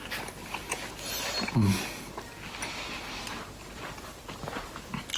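A person chewing a mouthful of pork chop close to the microphone, with faint wet mouth sounds and small clicks. A short appreciative 'mm' comes about one and a half seconds in.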